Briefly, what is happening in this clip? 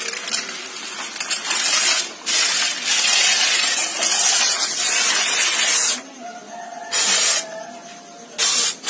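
Hand trigger sprayer on a plastic bottle spraying pesticide.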